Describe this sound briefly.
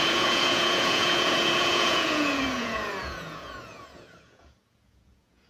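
Electric hand mixer running at speed with a steady whine, its beaters whisking pancake batter in a steel bowl.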